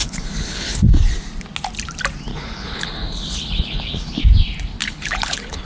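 Small pinches of damp bleak groundbait landing in still water with light plops and drips, and two dull thumps.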